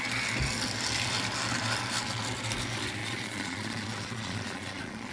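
Battery-powered Thomas & Friends TrackMaster toy train engines running on plastic track: a steady whir from their small electric motors with a constant low hum.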